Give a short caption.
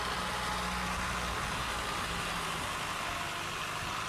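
Multi-cylinder engine of a long-tail boat running hard and steady, driving its propeller against a strong current through a sluice gate, over the rushing, churning water of the propeller wash.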